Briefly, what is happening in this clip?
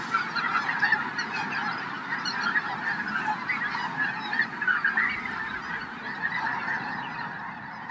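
A large flock of geese honking and calling all together in a dense, continuous chorus.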